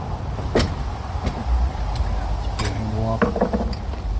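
Scattered clicks and clinks of metal hand tools and chainsaw parts being handled during a teardown, a handful of separate knocks over a few seconds, over a steady low hum.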